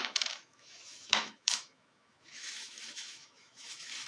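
Hands handling an oil feed pipe and its small metal banjo fittings: a few sharp clicks in the first two seconds, then rubbing and rustling.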